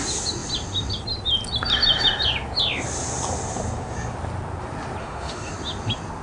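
A small bird singing: a run of quick, high chirps and short falling notes about one to three seconds in, then a couple more near the end, over a faint outdoor hiss.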